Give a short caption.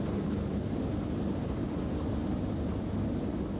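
Steady low rumble of a metro-station escalator running, heard while riding it upward.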